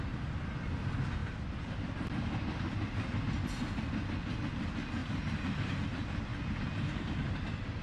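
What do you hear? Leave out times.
Train passing at length, its railroad cars rolling over the rails with a steady, unbroken rumble.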